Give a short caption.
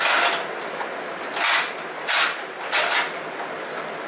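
Plastic desktop tape dispenser being handled as a roll of clear tape is fitted.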